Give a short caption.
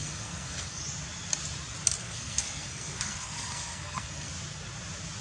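Steady low outdoor rumble.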